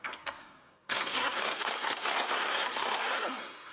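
Impact wrench hammering rapidly on the 24 mm strut-top nut for about two and a half seconds, then spinning down with a falling pitch as the nut runs off. A couple of short clicks come first as the socket is seated on the nut.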